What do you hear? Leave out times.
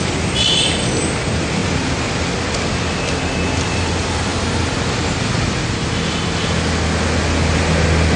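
Road traffic: engines of passing vehicles running over a steady roadside hum, swelling and fading as each goes by.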